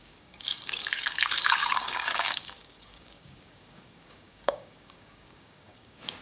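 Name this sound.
pouring milk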